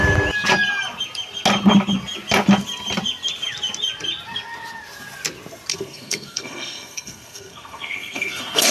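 Scattered light clicks and knocks of a hydraulic pipe fitting being screwed by hand onto a tractor's power steering cylinder, with one sharp knock near the end. Chickens cluck and birds chirp faintly in the background.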